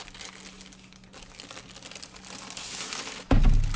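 Plastic bag crinkling as a rolled diamond-painting canvas is slid out of it, building up over the first three seconds. Then comes one sudden thump, the loudest sound, as the canvas roll comes down on a wooden table.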